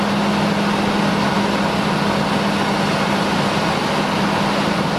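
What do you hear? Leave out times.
New Holland T8 tractor's engine running steadily.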